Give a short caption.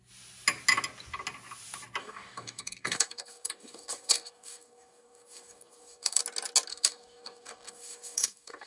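Wrenches clinking on a steel hydraulic line fitting as it is broken free and unthreaded by hand: scattered light metallic clicks, clatters and rubbing.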